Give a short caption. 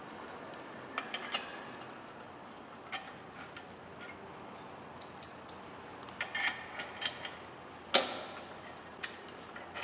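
Scattered metallic clicks and clinks of hand tools and bolts as a clutch pressure plate and disc are fitted to an engine's flywheel. The clicks come in small clusters.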